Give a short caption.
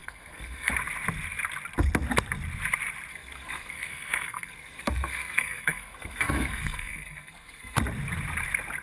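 C1 sprint canoe being paddled hard with a single-blade paddle.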